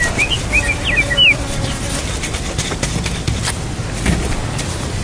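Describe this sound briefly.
Soil being scraped and packed by hand into a wooden adobe-brick mould, with a few light knocks of wood and dirt.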